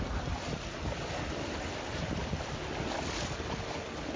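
Wind buffeting the microphone over small waves breaking and washing in the shallows, a steady rushing noise with a gusty low rumble.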